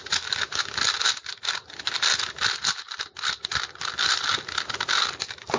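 A 4x4 Rubik's Cube's plastic layers being turned by hand: a fast, irregular run of clicks and clacks.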